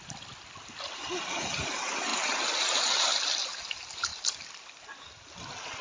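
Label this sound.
water splashing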